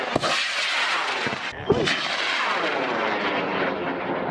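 High-power rocket motor roaring at launch, with a couple of sharp cracks, the sound thinning and fading as the rocket climbs away.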